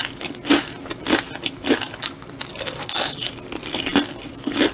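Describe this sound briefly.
Close-miked crunching and chewing of crispy Korean fried snacks (twigim), many crisp crackling bites.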